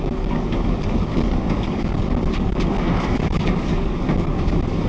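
Steady engine and tyre noise of a car driving, heard from inside the cabin, with a few light scattered ticks.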